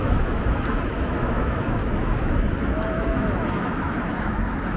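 Street ambience: steady noise of road traffic, with a short tone about three seconds in.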